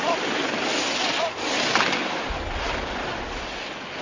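Ski edges carving and scraping over hard-packed slalom snow, a steady hiss, with a low rumble coming in about halfway through.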